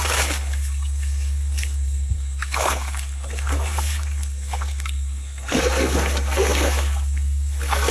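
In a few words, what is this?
water splashing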